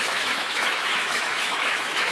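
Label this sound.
applause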